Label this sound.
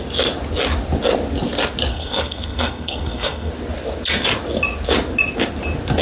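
chewing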